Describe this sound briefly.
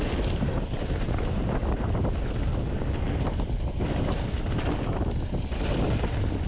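Wind buffeting the microphone while a mountain bike is ridden at speed, with the bike rattling and knocking over the bumps of the trail.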